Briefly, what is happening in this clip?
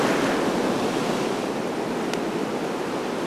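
Ocean surf breaking and washing in over shallow water.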